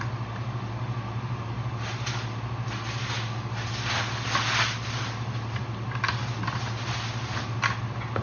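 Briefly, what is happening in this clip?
Scattered light clicks, taps and rustles of wires, tools and a power supply terminal block being handled on a workbench, over a steady low hum.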